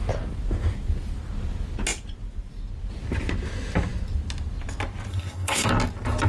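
Bamboo leaves being handled and trimmed with scissors: a sharp snip about two seconds in and a louder crisp crackle about five and a half seconds in, with faint small clicks between.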